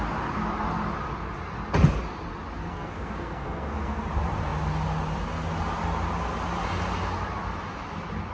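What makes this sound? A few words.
room noise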